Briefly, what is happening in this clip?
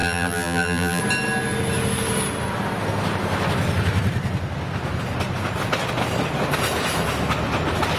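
A pair of EMD diesel locomotives, a GP-38 and a GP-35, running towards and under the listener.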